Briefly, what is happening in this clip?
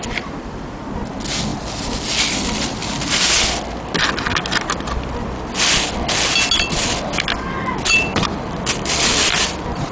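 Handling noise from the cast-iron parts of an antique hand-crank sewing machine.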